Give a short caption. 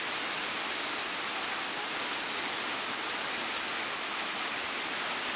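Waterfall: water cascading in several thin streams down mossy rocks, a steady, unbroken rushing noise.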